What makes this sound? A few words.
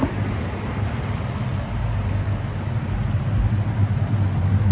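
traffic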